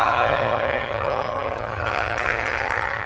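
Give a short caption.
Voices calling out across a sports hall during a break in play at a basketball game, with a few dull thuds of a basketball bouncing on the hardwood court.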